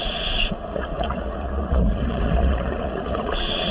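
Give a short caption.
Scuba diver breathing underwater through a regulator.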